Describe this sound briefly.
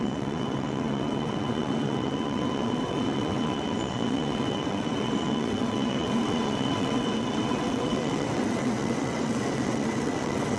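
E2 series Shinkansen train moving along the platform track.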